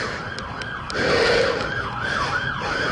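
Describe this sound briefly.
Emergency vehicle siren in its rapid yelp mode.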